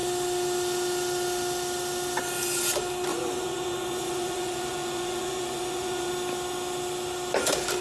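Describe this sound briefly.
Diesel exhaust catalyst stuffing machine running with a steady hum.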